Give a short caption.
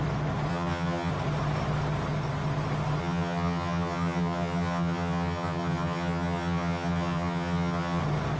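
KiHa 47 diesel railcar's engine idling at a standstill, a loud, steady hum that does not change.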